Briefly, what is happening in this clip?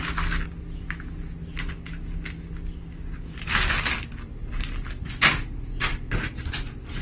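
Thin clear plastic bags crinkling and rustling in irregular bursts as cloth face masks are handled and pulled from them, with hands rummaging in a cardboard box.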